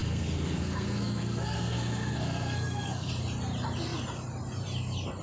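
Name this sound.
rooster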